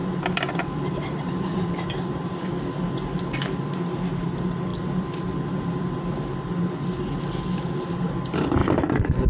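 Steady low hum of a small room with a few light clicks of oyster shells and cutlery, then a burst of rustling and knocking near the end as the phone is picked up and moved.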